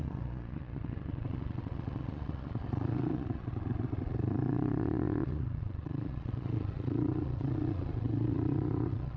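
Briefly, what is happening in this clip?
Trailmaster MB200 mini bike's modified Predator 212cc Hemi single-cylinder four-stroke engine revving up and easing off over and over while riding a rough dirt trail, with pitch climbing on each throttle burst. Rattling and clatter from the bike over rocks and ruts run underneath.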